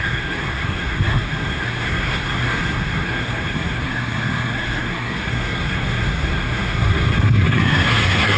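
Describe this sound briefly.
Small jump plane's engine and propeller droning steadily inside the cabin.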